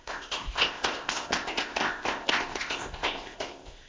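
A small audience applauding, with the separate hand claps easy to pick out. It is applause at the end of a poem recital.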